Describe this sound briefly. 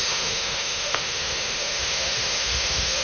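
Pork belly slices sizzling on a grill pan.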